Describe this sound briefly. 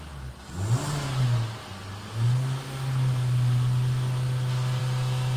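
Hyundai ix35's 2.0-litre four-cylinder engine revved in park.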